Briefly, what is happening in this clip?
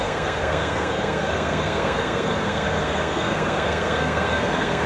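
Distant approaching diesel freight locomotives, a low steady engine hum that grows slowly louder.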